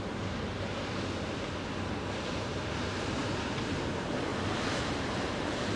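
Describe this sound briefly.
Wind rushing on the microphone over a faint steady low hum from a passing cruise ship's machinery.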